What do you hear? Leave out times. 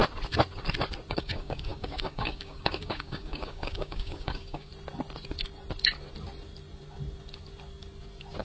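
A person chewing and biting braised pork belly.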